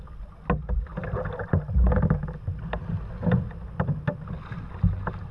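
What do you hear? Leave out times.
Sea water slapping and sloshing against a kayak's hull and paddle in a narrow sea cave: a steady run of irregular sharp splashes and clicks over a low surging rumble that swells several times.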